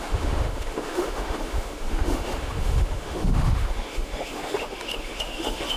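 Wind buffeting the microphone in low, gusty rumbles, over water lapping, with small clicks from the rod and reel being handled. A faint, thin high note comes in over the last second and a half.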